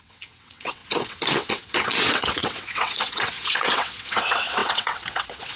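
Plastic shrink wrap crinkling and crackling as it is pulled off a cardboard box, in irregular bursts starting about half a second in.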